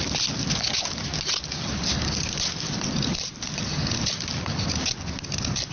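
A knife blade scraping shavings from a yellow birch stick: a run of short, sharp scrapes, roughly two a second.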